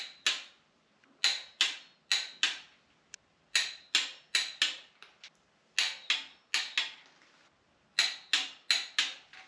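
Snap-on torque wrench tightening cylinder-head bolts to 25 ft-lb: sharp metallic clicks in quick groups of two to five, a pause between the groups.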